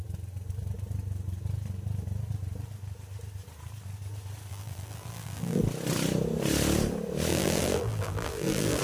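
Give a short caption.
Motorcycle engine running as it rides a rough dirt track, with clattering and scraping from the bumps.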